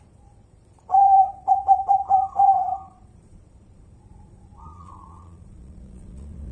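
Zebra dove (perkutut) cooing: a quick run of about six short notes at one pitch, starting about a second in and lasting nearly two seconds.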